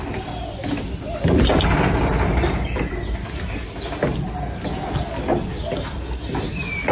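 Footsteps on a covered wooden boardwalk: a few scattered knocks of shoes on the planks, the loudest about one and a half seconds in. Faint bird calls sound over quiet outdoor ambience.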